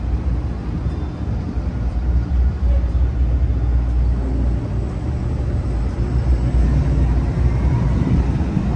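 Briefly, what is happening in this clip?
City street traffic: a steady low rumble of passing motor vehicles.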